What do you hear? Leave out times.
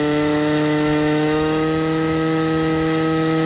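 Portable fire pump engine running at high, steady revs under load, driving water through charged hoses to the jets. Its pitch creeps up slightly.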